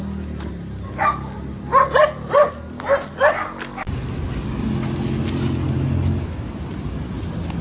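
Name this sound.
dog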